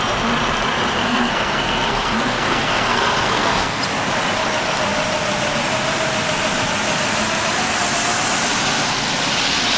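Steady rush of water around a Traxxas TRX-4 Sport RC crawler, with the faint whine of its electric motor and drivetrain rising and falling as it crawls. The sound cuts off abruptly near the end.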